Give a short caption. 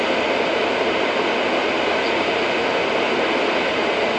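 Steady road and tyre noise inside a car's cabin at highway speed, an even rushing hiss with no engine note standing out.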